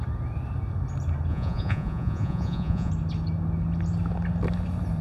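Small birds giving short, scattered chirps over a steady low vehicle rumble.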